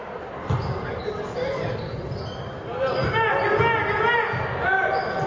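A basketball bouncing on a hardwood gym floor, a series of irregular low thuds, with spectators' voices echoing in the gym.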